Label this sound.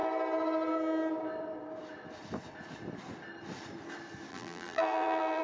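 train horn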